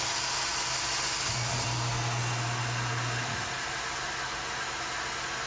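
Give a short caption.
Tormach PCNC 1100 CNC mill running, with its spindle driving a drill into an aluminum plate and the mist-coolant nozzle hissing steadily.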